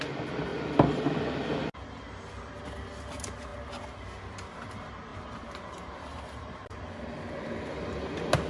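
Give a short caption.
Kitchen sounds of making a hot drink: water running, and the clinks and knocks of a ceramic mug and small bottles being handled and set down on a counter and shelf.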